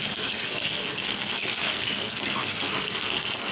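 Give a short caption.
Thick halwa mixture of maida, sugar and ghee bubbling and sizzling in a pan over a low flame as a wooden spoon stirs it, with small pops and ticks throughout.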